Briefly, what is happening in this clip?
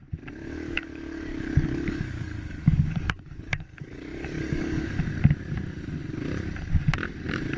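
Dirt bike engine heard from on board, the throttle opening and closing in repeated swells as the bike picks its way along a rough trail. Frequent sharp knocks and clatter come from the bike jolting over bumps and roots.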